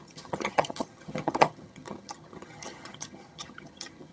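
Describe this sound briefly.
A person biting and chewing pieces of dark chocolate: faint, irregular small crunches and clicks.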